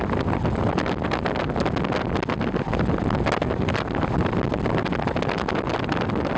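Hurricane wind buffeting the microphone: a loud, rumbling rush with constant crackling.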